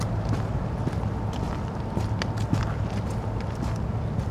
Grevenbroich, Germany - Walking above the mine, stopping to listen
Autumn leaves are on the path, the sky is heavy and grey. The wind gusts strongly. A tree plantation blocks the mine from view.